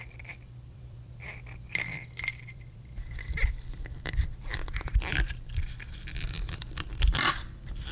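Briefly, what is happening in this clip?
Small plastic blister pack holding a replacement watch crown, handled and slit open with a blade: faint crinkling, scraping and light clicks.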